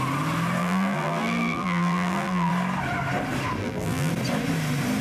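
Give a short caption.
Square-body Chevy C10 race truck's LS-swapped V8 revving up and down over and over while its rear tires squeal continuously, spinning donuts.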